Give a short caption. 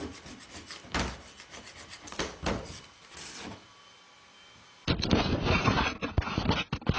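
A metal hand scraper scraping heat-softened, blistered paint off a car's steel roof in irregular strokes.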